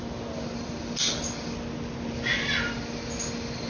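A pocket lighter struck once with a single sharp click about a second in, then a faint, brief, high-pitched sound a little past the middle, over quiet room tone.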